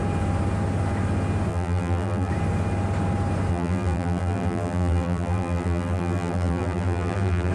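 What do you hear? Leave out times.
Dewulf Potato4CE potato harvester and the tractor beside it running steadily at working speed: a constant low engine drone with a steady whine over it.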